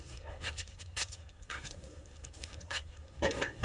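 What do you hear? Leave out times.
Metal side gate being worked.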